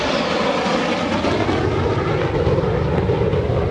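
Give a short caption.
MiG-17PF's Klimov VK-1F afterburning turbojet running in afterburner as the jet makes a low pass and pulls up: a loud, steady jet noise.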